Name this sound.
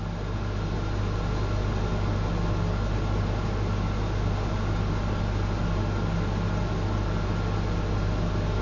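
hum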